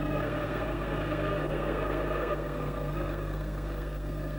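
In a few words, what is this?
vehicle engine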